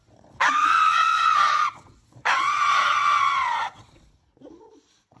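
A pug screaming in protest at having its nails clipped: two long, high-pitched screams about half a second apart, each lasting over a second.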